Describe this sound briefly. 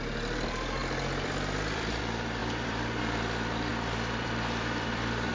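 Mini-tractor engine pulling a two-furrow plough through soil.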